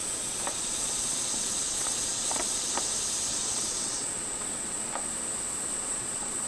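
A faint, steady high-pitched chorus of insects, with one layer of it cutting off suddenly about four seconds in. A few faint ticks sound now and then.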